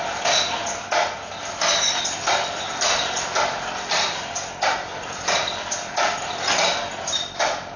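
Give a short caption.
Compressed-air piston engine of a radio-controlled toy car, with slider valves, running slowly.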